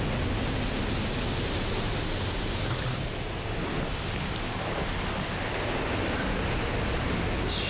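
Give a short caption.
Steady roar of the Pailón del Diablo waterfall, heavy in the deep rumble.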